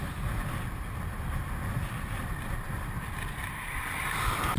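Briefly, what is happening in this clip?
Wind rushing over the microphone of a handlebar-mounted camera on a moving road bike, with steady road rumble.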